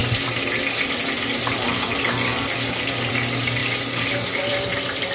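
Fish frying in oil in a covered pan, a steady sizzle like running water. A low hum underneath stops about four seconds in.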